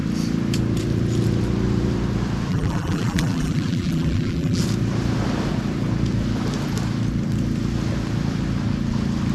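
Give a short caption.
Small boat's engine running steadily, with scattered light ticks and splashes over it.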